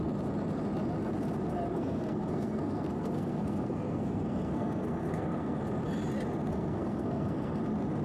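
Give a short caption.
Airbus A319-132 cabin noise during the climb after takeoff: the steady noise of the IAE V2500 turbofans and the airflow over the fuselage, heard inside the cabin by the wing.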